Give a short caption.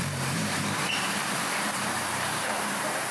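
Honda Civic Type R's turbocharged four-cylinder engine running at low revs as the car moves off, over a steady hiss.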